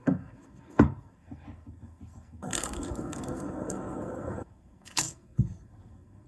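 Two sharp clicks early on, from the plastic peppercorn grinder and whole peppercorns being handled on a hard surface. Then about two seconds of steady hiss from a pot of water heating on a gas burner turned to max, followed by a couple more light clicks.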